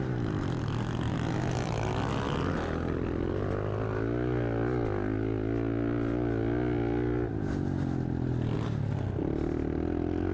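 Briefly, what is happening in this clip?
Pit bike engine heard up close from on board, revving hard under race load, its pitch climbing and dropping over and over as the rider accelerates, shifts and backs off for corners.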